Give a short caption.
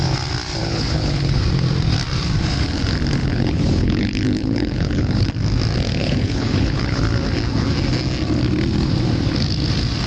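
Several motocross bike engines revving hard as riders race past over jumps, their pitch rising and falling as each bike accelerates and lifts off.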